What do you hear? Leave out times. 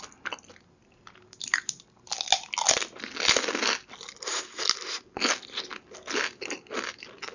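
Close-miked crunching and chewing of crispy fried sweet potato cheese sticks.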